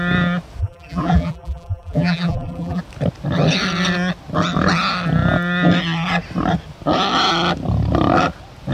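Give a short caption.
Bunte Bentheimer (Bentheim Black Pied) pigs grunting right up close.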